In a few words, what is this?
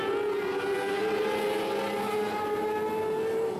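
race car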